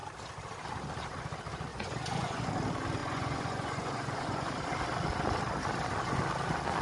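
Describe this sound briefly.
A vehicle's engine running while driving, with rumble from a rough dirt road, heard from on board.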